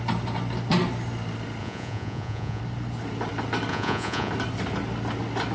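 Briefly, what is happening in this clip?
Kobelco SK60-3 mini excavator's diesel engine running at a steady hum while the boom, arm and swing are worked, with sharp knocks from the machine scattered throughout.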